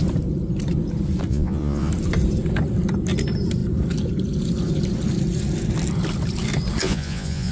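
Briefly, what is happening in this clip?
Boat under way.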